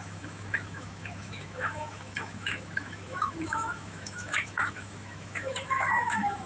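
Near-quiet room with faint, scattered soft clicks and lip smacks, and a few faint thin squeaks from a baby macaque near the end.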